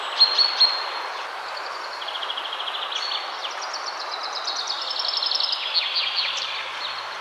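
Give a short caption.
Birds chirping and trilling over a steady background hiss.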